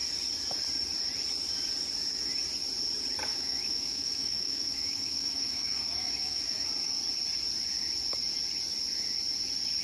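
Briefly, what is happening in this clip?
Insects singing in a chorus, one steady, unbroken high-pitched trill, with a few faint clicks.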